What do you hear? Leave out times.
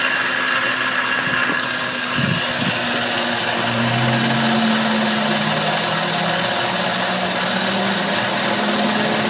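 Grizzly G0704 benchtop mill, converted to CNC, spinning a quarter-inch end mill and cutting a polycarbonate sheet. A steady machine sound, with lower tones that step in pitch as the axes move.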